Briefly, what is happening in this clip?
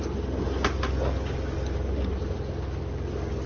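Sailboat's inboard diesel engine running steadily under way, a constant low hum.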